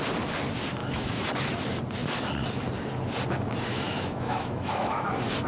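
Handling noise from the recording phone or camera being gripped and moved close to the microphone: rustling, with a sharp knock right at the start and another a little over two seconds in.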